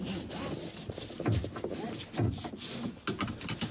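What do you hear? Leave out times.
Scattered clicks, taps and knocks of someone handling things inside a car's cabin.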